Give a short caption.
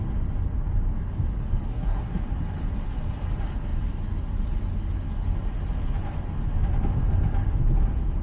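Car driving slowly.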